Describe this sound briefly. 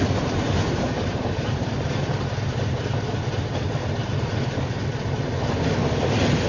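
Running noise of an Indian Railways express train heard from an open coach door: wheels clacking on the rails with rushing air, loud and steady.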